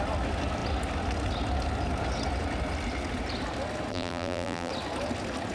Sonic anti-vandal-system, Hauptplatz, Innere Stadt, Graz, Österreich - Hauptplatz, Graz - 16.5kHz acoustic anti-vandal system at the fountain
Hauptplatz, Graz - 16.5kHz acoustic anti-vandal system at the fountain.
Installed by local authorities there is a sonic anti-vandal system running at the fountain on Graz Hauptplatz. It consists of several small speakers which are constantly emitting high frequency impulses of around 16.500 Hz. Do you hear it?
As we grow older, we tend to loose the ability to hear those high frequencies. Therefore, anti-vandal-systems such as this - a similar model is the better known Mosquito MK4 - are intended to affect teenagers in particular. The annoying sound is supposed to drive them away.
However, this particular device seems to be quite ineffective. When I got there, there were several teenagers hanging around at the fountain. Even if they heard it, they said that they weren't bothered by the sound.
Please note that audibility of this sound may also differ depending on what playback system you use! Laptop speakers are not the best option.